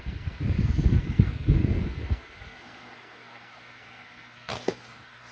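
Low rumbling handling noise as a plastic DVD case is tilted and moved close to the microphone, lasting about two and a half seconds. Then near quiet, broken by two light clicks close together about four and a half seconds in as the case is handled.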